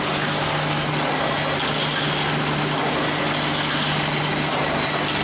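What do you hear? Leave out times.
Automatic roll-type welded wire mesh machine running.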